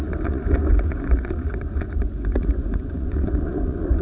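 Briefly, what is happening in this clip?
Steady, muffled rumble of wind buffeting and vibration on a moving action camera, with scattered sharp clicks and knocks from the camera's mount jolting over the dirt path.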